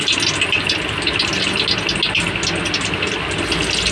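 Onion chunks sizzling in hot oil in a kadhai, a steady hiss with irregular crackling pops.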